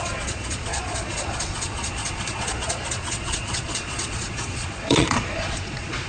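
Plastic seasoning shaker jar of parsley flakes shaken over meat: a soft, quick, even rattle of several shakes a second. About two-thirds of the way through, a sharp knock as the jar is set down hard on the counter, then a lighter click.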